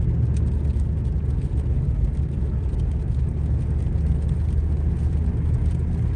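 Cabin noise of a 2019 Toyota Corolla GLi 1.3 cruising on a wet motorway: a steady low drone of engine and tyres, with a few faint, scattered ticks.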